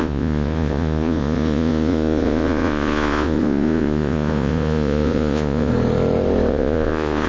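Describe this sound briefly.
KTM 690 Duke's single-cylinder engine, fitted with an Akrapovic exhaust and a GPR decat link, heard on board as the bike is ridden hard; the engine note climbs and drops several times.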